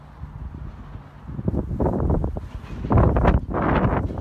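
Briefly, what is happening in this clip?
Wind buffeting the phone's microphone.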